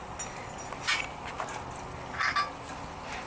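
A handful of sharp, light clicks and taps from small metal parts being handled during brake hardware assembly, spread irregularly, the loudest about a second in and again about two and a half seconds in.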